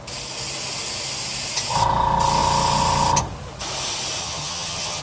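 Airbrush spraying paint through a stencil onto a lure, a thin hiss of air in stretches broken by short pauses. About one and a half seconds in, a small motor hums steadily for about a second and a half.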